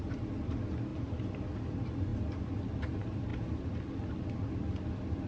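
Foam brush spreading glue mixture over paper: faint scattered light ticks from the strokes over a steady low room hum.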